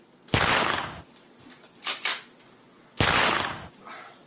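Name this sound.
shotgun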